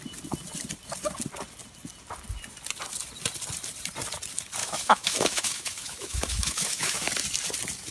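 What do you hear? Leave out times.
Backyard hens clucking as they scuffle and peck over a slice of pizza.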